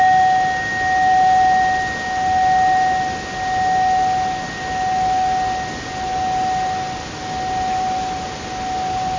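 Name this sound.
chime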